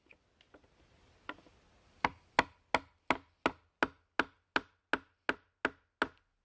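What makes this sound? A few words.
wood chopping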